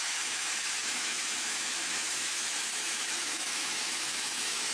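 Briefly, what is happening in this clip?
CNC plasma cutting torch cutting through a large-diameter steel pipe, giving a loud, steady hiss from the plasma arc.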